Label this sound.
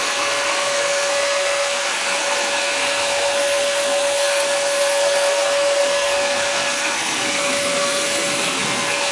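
handheld vacuum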